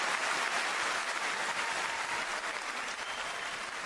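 A large audience applauding, a standing ovation: dense, steady clapping that slowly grows quieter.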